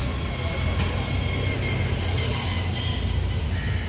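Steady low rumble of distant vehicles, with faint higher sounds over it.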